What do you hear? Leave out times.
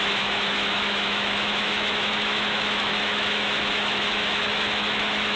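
Onboard sound of a model airplane in flight: its motor and propeller run at a steady pitch under a loud, constant rush of wind over the onboard camera's microphone.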